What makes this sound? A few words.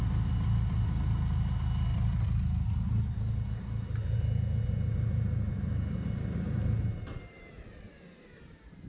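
motorcycle engine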